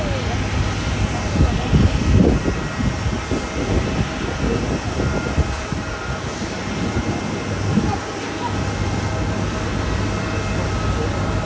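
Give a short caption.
Distant jet engine noise of a Japan Airlines Airbus A350 (Rolls-Royce Trent XWB turbofans) landing, a steady low rumble with wind gusts on the microphone.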